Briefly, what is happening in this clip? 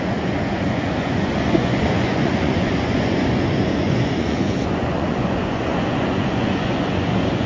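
Small waves of surf washing up and running back over a sandy beach, a steady rushing wash, with some wind buffeting the microphone.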